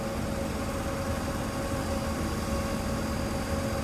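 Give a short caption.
MAN NL202 city bus's diesel engine running at a steady speed, a deep rumble with a steady drone over it, heard from inside the passenger cabin.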